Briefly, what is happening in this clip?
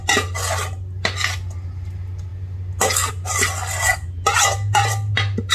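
A metal spoon knocking and scraping against a stainless steel mixing bowl as thick dip is scooped out into a glass baking dish.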